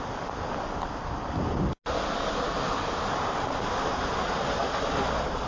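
Steady rushing of water and air on the microphone as a tube raft slides down an enclosed water slide. The sound cuts out completely for an instant about one and a half seconds in.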